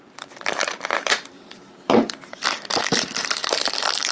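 Foil-wrapped Magic: The Gathering booster packs crinkling as hands handle them and lift them out of their box: scattered crackles at first, a sharp crackle about two seconds in, then steady crinkling.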